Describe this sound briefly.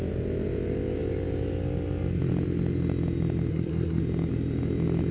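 Yamaha Vixion R's 155 cc single-cylinder engine running under way at low road speed.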